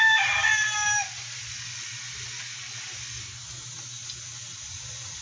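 A rooster crowing once, about a second and a half long, shortly after the start. Under it, a steady low hum and a faint hiss continue.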